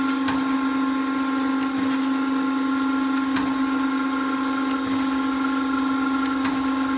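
Elliot 8-20 surface grinder running under hydraulic power, giving a steady hum with a sharp click about every three seconds as the table traverses.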